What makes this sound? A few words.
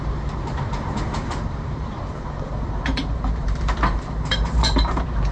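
hand tools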